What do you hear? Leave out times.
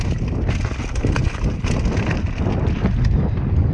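Downhill mountain bike running fast over a rough dirt trail: tyres rumbling over dirt and rocks, with frequent clacks and knocks from the bike, and wind buffeting the camera microphone.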